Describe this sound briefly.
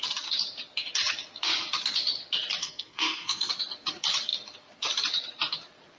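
Computer keyboard typing: quick, irregular keystrokes with short pauses between runs, while values are entered into table cells.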